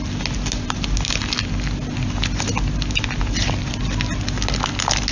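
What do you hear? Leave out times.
Slime being kneaded, squeezed and stretched by hand, giving faint sticky clicks and crackles that come in short clusters, over a low steady hum.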